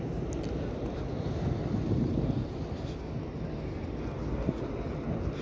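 Steady outdoor street noise: a low rumble of bus traffic and crowds, with wind on the microphone.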